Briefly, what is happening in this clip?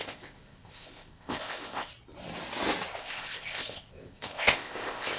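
Paper dollar bills rustling and fluttering as they are tossed into the air and fall, in several bursts with short pauses between them.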